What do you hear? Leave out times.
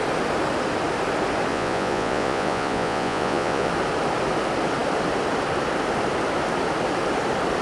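Steady rushing of a fast-flowing river.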